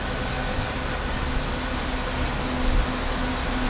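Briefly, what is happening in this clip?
City street traffic.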